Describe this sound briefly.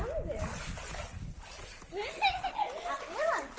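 Children's high-pitched voices calling out and shouting without clear words.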